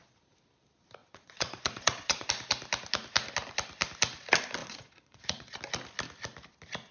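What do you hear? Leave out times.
A deck of cards being shuffled by hand.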